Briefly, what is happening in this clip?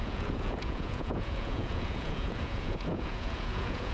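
Wind buffeting the microphone of a camera on a moving road bicycle: a steady low rumbling noise from riding at speed.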